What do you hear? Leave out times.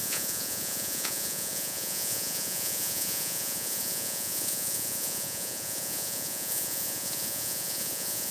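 Pork belly pieces sizzling steadily on a hot grill plate, fat spitting in a continuous hiss, with a few light clicks of metal tongs against the meat and plate.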